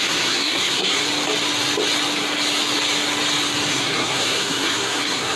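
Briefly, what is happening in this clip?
A masala of green chillies, chopped coriander and spices sizzling in a pan as it is stirred.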